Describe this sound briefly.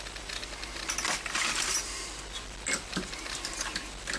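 Scattered light metallic clicks and clinks of a freshly wound steel wire spring and lathe parts being handled by hand, with the lathe motor off.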